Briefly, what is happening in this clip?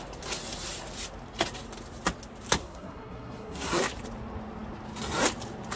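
Cardboard boxes and packaging being handled on a pallet: scattered knocks, clicks and a few scrapes over a steady low hum.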